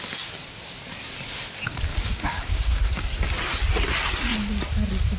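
Grass and weeds rustling and snapping as they are pulled up by hand, with a low rumble of wind on the microphone building after a couple of seconds. Near the end a low, wavering voice sounds in short broken stretches.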